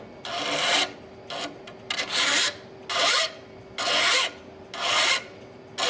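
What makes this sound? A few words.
file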